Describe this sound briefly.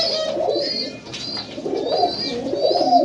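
Caged doves and pigeons cooing in repeated low phrases, over a constant run of high, quick chirps from small birds. Two loud bursts of noise break in.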